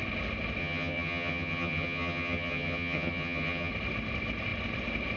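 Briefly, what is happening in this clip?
Dirt-track race car's engine running steadily at a standstill, heard from inside the car through the in-car camera, with no revving.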